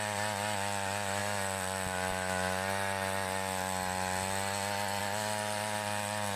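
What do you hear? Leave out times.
Petrol mini weeder (a small two-stroke-engined tiller) running hard while tilling soil, its engine note wavering up and down as the tines dig in.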